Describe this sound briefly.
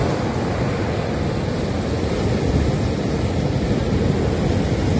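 Ocean surf breaking and washing up a sandy beach as a continuous rush.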